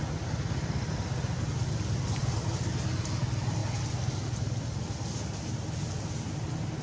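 Steady low rumble with an even hiss of outdoor background noise, and a few faint ticks.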